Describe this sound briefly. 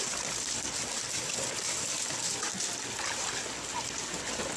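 Brown pelicans jostling and feeding at a tub of water, their bills splashing in it and clattering, with many short sharp clicks.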